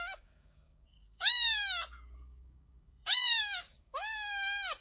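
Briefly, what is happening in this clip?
Domestic cats meowing.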